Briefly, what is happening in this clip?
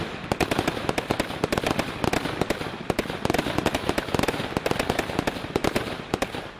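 Brothers Grand Slam high-noise firework cakes firing.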